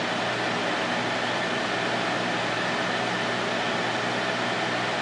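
Steady fan noise, an even whirring hiss with a faint steady hum underneath, typical of the ventilation running in an indoor grow tent.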